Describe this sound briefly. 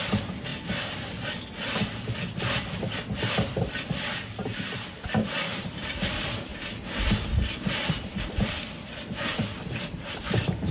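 Fresh green tea leaves rustling and crackling as gloved hands toss and press them against the sides of an iron cauldron while pan-firing the tea, an irregular run of soft scrapes and rustles.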